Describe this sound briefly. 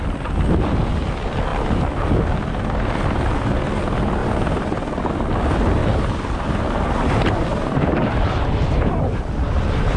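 Small FPV drone's electric motors and propellers running and buzzing as it flies, recorded from the camera on the drone itself.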